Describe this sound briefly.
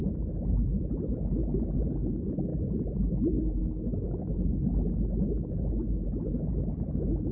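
Underwater ambience: a steady, deep, muffled wash of water noise with nothing high in it, rising and falling slightly but never stopping.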